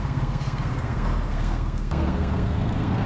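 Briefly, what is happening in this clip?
Riding sound of a Yamaha MT-15 motorcycle: engine running with road and wind rumble, in short clips that change abruptly several times.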